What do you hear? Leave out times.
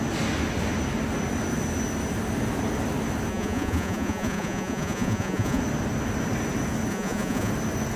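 Steady drone of a 600 mm-wide industrial frying line and factory machinery running, a low hum under an even rush of noise with a thin, constant high whine. A few faint ticks sound over it.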